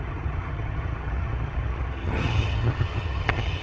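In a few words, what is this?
wind noise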